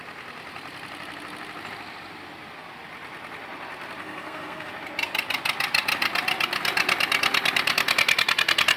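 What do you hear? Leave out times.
Engines of slow vehicles driving by: first a steady engine sound grows louder as a vehicle pulling a passenger trailer passes.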